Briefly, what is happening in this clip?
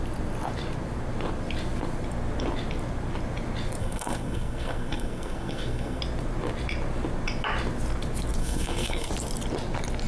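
Close-up crunching of black slate and clay stone being bitten and chewed, in sharp, irregular cracks and grinding.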